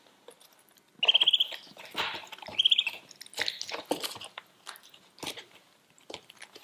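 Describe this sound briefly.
Ducklings pecking and nibbling dry feed pellets from a plastic cup: rapid clicks and crunches in bursts, with short high duckling peeps now and then.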